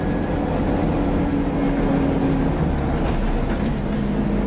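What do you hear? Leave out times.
Scania N230UD double-decker bus's five-cylinder engine and ZF automatic gearbox running under way, heard from inside the passenger saloon. The engine note steps up and down several times as the bus changes speed.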